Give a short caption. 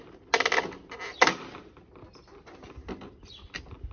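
A PVC fence rail being handled and fitted into the posts: light plastic knocks and taps throughout.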